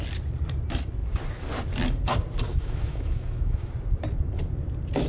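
A kitchen knife scraping and slicing along a fish on a cutting board during filleting, in a series of short strokes, with a louder knock near the end. A steady low rumble runs underneath.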